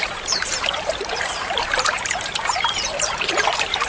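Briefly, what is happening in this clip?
A colony of white-eyes (pleci) twittering together: a dense, continuous mass of short, harsh 'ngrik' chirps from many birds at once, with thin high call notes over the top.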